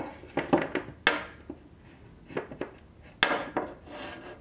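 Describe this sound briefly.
Steel longsword being shifted and set down on a wooden board.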